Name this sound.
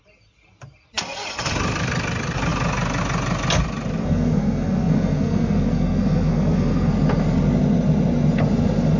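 backhoe engine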